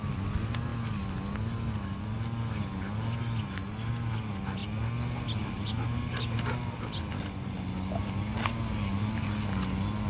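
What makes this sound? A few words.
dog footsteps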